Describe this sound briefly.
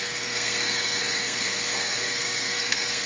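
2007 Haas VF-5 CNC vertical machining center running, with a steady whirring hum and high whine.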